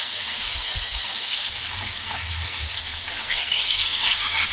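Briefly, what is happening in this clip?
Skewered mutton boti kababs sizzling in oil on a hot tawa: a steady hiss with fine crackling.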